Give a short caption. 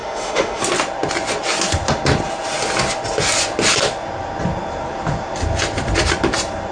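Small 3D-printed plastic parts being handled and scraped with a metal scraper on a printer bed: irregular light clicks, taps and scrapes, with two sharper clicks late on.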